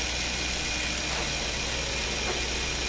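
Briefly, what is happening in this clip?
Lego Technic model aircraft engine running, its geartrain turning the propeller with a steady whir and a high thin whine.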